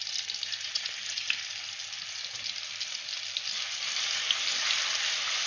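Hot cooking oil sizzling and crackling in a frying pan, ready for sautéing. The sizzle grows somewhat louder about four seconds in.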